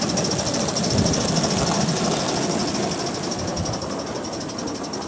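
Gauge 1 live-steam model of a BR Standard Class 4 tank locomotive running: a steady hiss of exhaust steam with rapid, even beats over the rumble of wheels on the rails. It slowly fades as the engine draws away.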